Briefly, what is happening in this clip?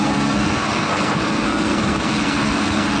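Hydraulic excavator's diesel engine running steadily under load while the machine pushes itself along with its boom and bucket to climb onto a truck. The engine tone dips and rises a little as the hydraulics work.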